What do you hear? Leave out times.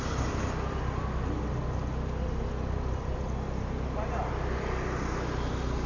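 Steady night-time street traffic noise, a low even hum and rumble of engines with motor scooters on the road.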